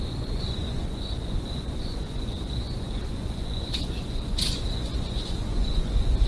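Crickets chirping at night in a steady high trill, over a low background rumble. Two brief scratchy noises come about three and a half and four and a half seconds in.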